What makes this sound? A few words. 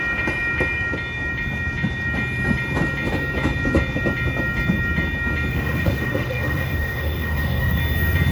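train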